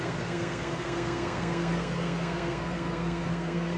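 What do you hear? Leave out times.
Bombardier Toronto Rocket subway train moving slowly along the platform as it pulls out, giving a steady hum and rush of noise with no rise in pitch.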